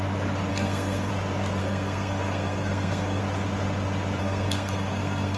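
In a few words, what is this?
tableware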